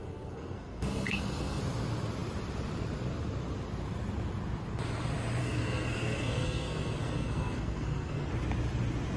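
Steady city street background noise with a low traffic hum, changing abruptly where clips are joined about one and five seconds in. A short high chirp sounds about a second in.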